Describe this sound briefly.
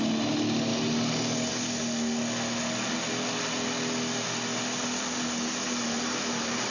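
Turbocharged diesel engine of a green John Deere Pro Stock pulling tractor running flat out under full load while dragging the weight-transfer sled.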